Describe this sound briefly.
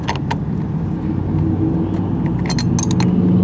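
Light metallic clinks and clicks of a wrench and battery-cable terminal hardware as the cables are bolted back onto the car battery.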